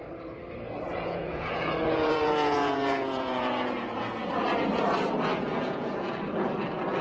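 Turbine-powered aerobatic biplane flying overhead. Its whine falls steadily in pitch from about one and a half seconds in as it passes, then gives way to a steady rushing engine noise.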